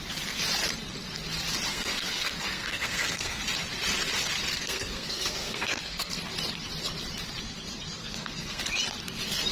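Dry grass and fallen leaves rustling and crackling as gloved hands cut a cluster of mushrooms from the ground with a knife and pull it free, with small snaps throughout and a louder crackle about five and a half seconds in.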